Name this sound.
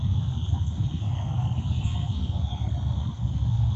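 insects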